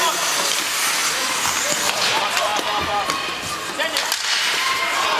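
Rink-side spectators talking and calling out, many voices overlapping, with several sharp clacks of hockey sticks and puck on the ice.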